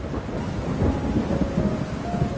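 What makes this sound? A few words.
thunder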